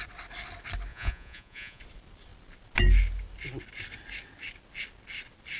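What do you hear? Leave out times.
Hand tools working on a motorcycle fairing bolt: scraping and rubbing.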